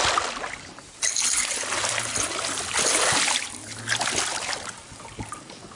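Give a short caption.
Water splashing and trickling in irregular bursts as a hooked bass thrashes at the surface on a topwater bait close to the boat.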